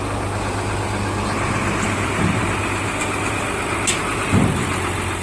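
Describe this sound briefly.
Heavy truck diesel engine idling with a steady low hum.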